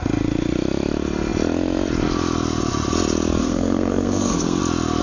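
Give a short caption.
Small dirt bike's Piranha 140cc single-cylinder four-stroke engine running under way, its pitch rising and falling again and again as it revs up and shifts through the gears.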